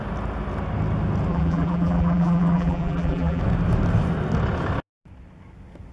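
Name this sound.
tractor engine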